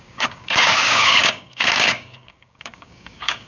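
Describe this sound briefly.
DeWalt DCF899 20V brushless cordless impact wrench run in short bursts on a trailer wheel's lug nuts.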